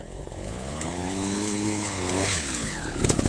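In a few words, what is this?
motorcycle engine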